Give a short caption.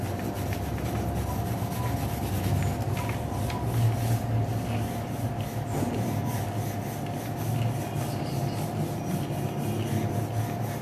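Graphite pencil shading on paper: continuous back-and-forth rubbing strokes as an area of a drawing is filled in.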